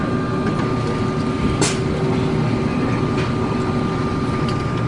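Coca-Cola Freestyle soda dispenser pouring a drink into a paper cup: a steady rush over the machine's hum, with one click about two seconds in.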